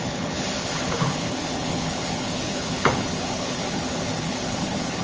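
Steaks and mushrooms sizzling steadily in a hot ridged griddle pan, with a single short knock about three seconds in.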